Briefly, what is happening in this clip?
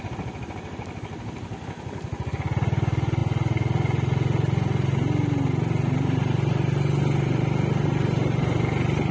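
Motorcycle engine running under way, with a fast, even firing rhythm.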